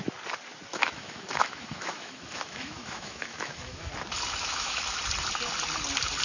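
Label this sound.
stream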